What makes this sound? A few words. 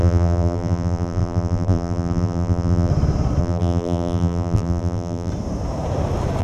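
motorcycle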